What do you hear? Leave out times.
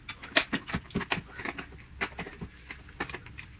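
Scattered light clicks and knocks at an irregular pace: hand tools and metal parts being handled while undoing bolts on the underside of a gearbox.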